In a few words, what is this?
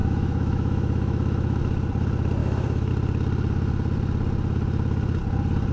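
motorcycle engine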